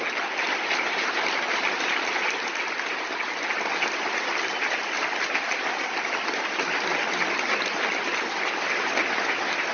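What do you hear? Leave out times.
Concert-hall audience applauding steadily, a dense, even clapping that holds at one level throughout.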